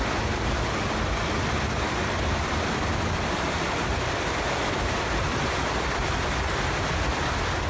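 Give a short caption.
Steady rushing noise of a heavy downpour and floodwater on a flooded street, with a low rumble underneath, as vehicles wade through the water.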